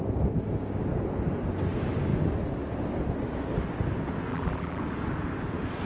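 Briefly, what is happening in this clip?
Wind rushing over the microphone while riding a BMW R 1150 RS, with the bike's air/oil-cooled boxer-twin engine running underneath.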